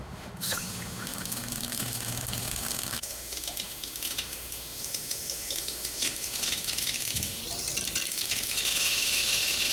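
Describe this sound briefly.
Water running steadily through a water heater's copper piping and a hose as its valves are opened.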